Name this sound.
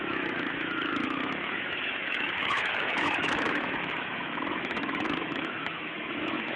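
dirt bike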